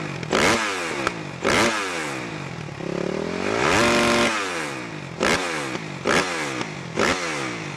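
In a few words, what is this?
motorcycle engine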